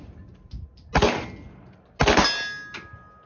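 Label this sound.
gunshot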